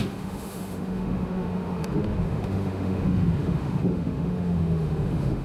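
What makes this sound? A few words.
motorcycle engine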